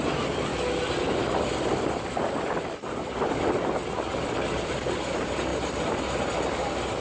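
Outrigger bangka boat under way: its engine running steadily, mixed with water splashing along the hull and outrigger.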